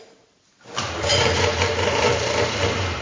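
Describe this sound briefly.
A 2001 Polaris snowmobile's two-stroke engine cold-starting: a few faint clicks.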